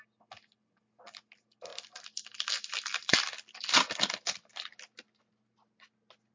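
A small stack of Topps Sterling football trading cards being handled and shuffled by hand: a dense, rapid rustle of card stock scraping and clicking together from about one and a half seconds in to past five, with one sharp tap in the middle.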